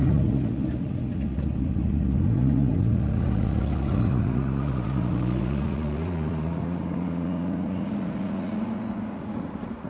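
Dodge Viper's V10 engine comes in suddenly and loudly, revs up and down once, then pulls away, its pitch climbing steadily as it accelerates before easing off near the end.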